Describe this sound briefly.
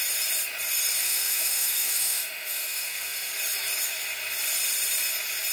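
Bench grinder running with a rough bacan gemstone held against its spinning wheel to shape it.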